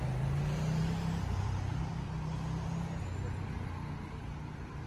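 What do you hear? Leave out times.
Steady rumble of city road traffic.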